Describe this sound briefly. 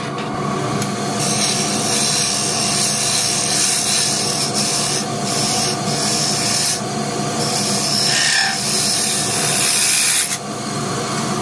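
Wood lathe running with a steady motor hum.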